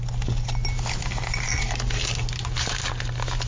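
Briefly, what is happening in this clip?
Small clear plastic packet of jewellery eye pins crinkling as it is handled, in irregular short crackles.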